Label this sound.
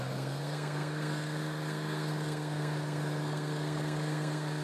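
car engine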